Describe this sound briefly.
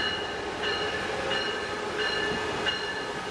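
Pacific Surfliner passenger train arriving, its Siemens Charger diesel locomotive running with a steady hum.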